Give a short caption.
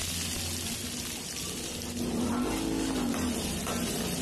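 Sliced chillies, shallots and herbs sizzling in hot oil in an aluminium wok as they are stir-fried: a loud hiss that starts suddenly and slowly dies down, with light scrapes and taps of a metal spoon.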